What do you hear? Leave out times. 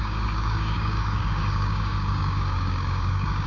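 Kubota M6040SU tractor's diesel engine running steadily under load, pulling a disc plow through dry ground.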